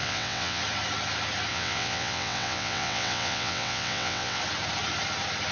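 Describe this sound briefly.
Portable bandsaw sawmill running, its stationary diesel engine driving the band blade with a steady hum.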